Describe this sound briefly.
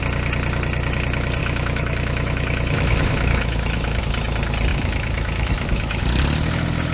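Tractor engine sound idling steadily.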